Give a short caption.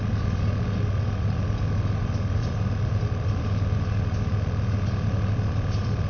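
A steady low mechanical hum, like a running fan or appliance.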